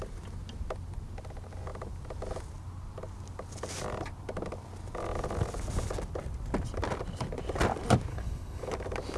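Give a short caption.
Wind rumbling on the microphone.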